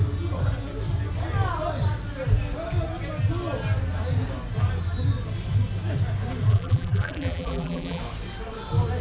sonntags morgens um 10:00 Uhr - akustische hochstimmung in der von zwei gastronomien bestimmten engen kleinen gasse.
soundmap nrw: social ambiences, art places and topographic field recordings
altstadt, hühnergasse